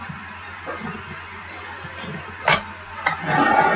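Hands handling cardstock as a glued pocket is lined up and pressed onto an envelope: mostly quiet at first, then one sharp tap a little past halfway, and a scratchy rustle of card sliding and being rubbed down near the end.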